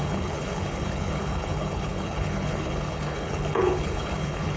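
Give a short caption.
Onion-tomato gravy bubbling and sizzling in a nonstick pan.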